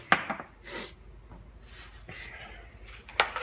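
Workbench handling sounds: a few sharp clicks and knocks of small carburettor parts and a plastic spray bottle being picked up. There is a short hiss about half a second in, and a brief bit of voice at the very start.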